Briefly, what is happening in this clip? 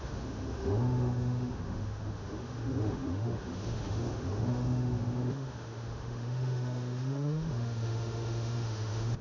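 Boat engine running and revving up and down over choppy water, with heavy wind rumble on the microphone.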